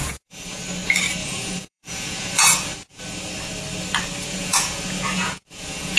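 A ladle scooping fish soup out of a wok and onto a plate, with about five sharp clinks of the ladle against the pan and plate, over a low steady hum. The sound drops out abruptly a few times.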